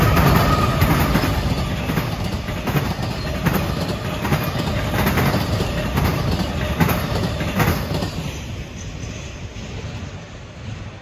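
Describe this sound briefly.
A train rolling past.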